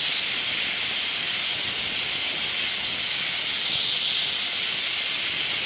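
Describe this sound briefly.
Prestige pressure cooker on a gas burner letting off steam through its weight valve: a loud, steady, high-pitched hiss. This is the cooker's whistle, the signal that it has come up to pressure and the dal khichdi is cooked.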